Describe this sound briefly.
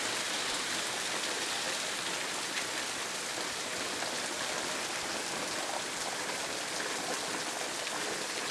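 Heavy rain falling steadily on the yard and roofs, with runoff pouring off the roof edges.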